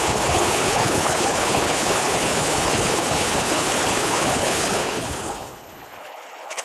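Steady rush of water over the rocks of a shallow river below steaming geyser vents. Near the end it falls away quickly to a much quieter outdoor hush.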